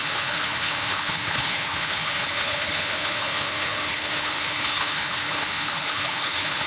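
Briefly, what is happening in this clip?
Keyang corded electric chainsaw running steadily as it cuts through the body of a Mekong giant catfish, with a constant hum.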